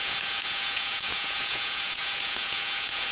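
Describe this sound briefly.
A spoon tapping and clicking as zucchini batter is portioned into silicone cupcake moulds on a baking tray.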